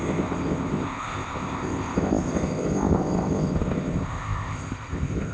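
SM42 diesel shunting locomotive's engine running under load as it hauls container wagons past, a deep pulsing rumble that swells in the middle and eases near the end. A thin high whine sits over it from about a second and a half to three and a half seconds in.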